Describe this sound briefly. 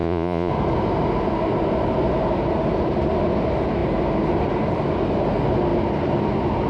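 Interior of an Alstom Metropolis C751C metro car running at speed through a tunnel: a steady rumble of wheels on rail with several level, humming tones held over it.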